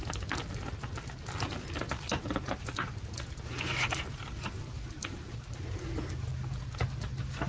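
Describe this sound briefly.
A sticky label being scraped and peeled off a metal steelbook case by fingernail, heard as scattered sharp clicks and scratches, with a gummy adhesive residue left behind.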